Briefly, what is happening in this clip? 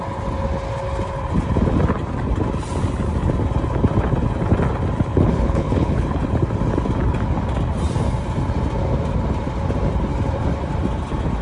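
KhTZ T-150K tractor's diesel engine running steadily at low revs as the tractor creeps down the ramps off a lowboy trailer, with a steady whine running above the engine note.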